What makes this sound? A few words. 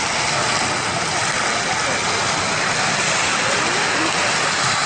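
sea waves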